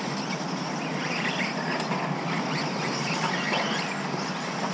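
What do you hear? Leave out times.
Electric two-wheel-drive 1/10 RC buggies racing on the track: a steady mix of motor whine and tyre noise, with faint whines wavering in pitch as the cars accelerate and brake.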